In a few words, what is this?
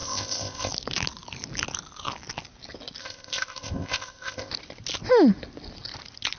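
chewing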